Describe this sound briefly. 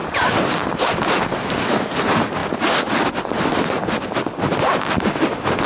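Footsteps at a walking pace on a damp tarmac pavement, a short scuff or tap with each step.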